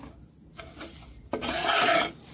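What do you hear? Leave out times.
Spatula scraping and stirring grated coconut and jaggery around a pan on the stove, cooking the filling dry. It goes in separate strokes.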